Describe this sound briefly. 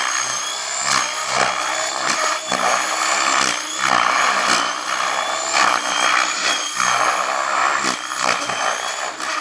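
Electric radio-controlled helicopter (Compass Atom 6HV) in flight, its motor and rotor whine rising and falling in pitch. Gusts of wind buffet the microphone throughout.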